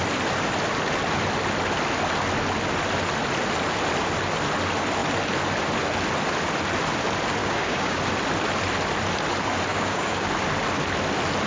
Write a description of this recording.
The sound of water streams, Zoom H4n+Rode NT4(soundmap 20120625-47 )